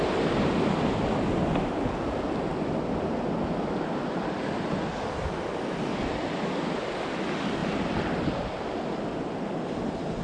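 Ocean surf washing over the shallows and breaking nearby, a steady rushing noise, with wind buffeting the microphone.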